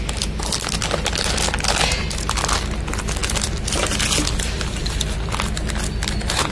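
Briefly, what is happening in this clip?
Clear plastic wrapping on a pack of thick watercolour paper being pulled and peeled back by hand, crinkling in quick irregular rustles as the stiff sheets are shifted. A steady low hum runs underneath.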